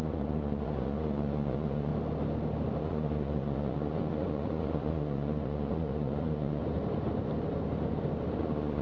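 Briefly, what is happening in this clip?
Cabin drone of a Zenith CH 750 Cruzer in level flight: the 118-hp UL Power UL350i flat-four engine and propeller running steadily at an even power setting, a low hum over the rush of the airflow.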